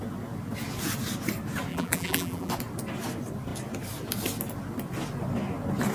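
A leather handbag being handled and turned over on a fabric dust bag: soft rubbing and rustling with scattered light clicks, which become busier from about half a second in, over a steady low hum.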